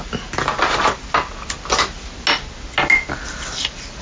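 Light clicks and rustles of a pair of scissors being picked up and a paper tag being handled on a craft table, with two sharper clicks near the end.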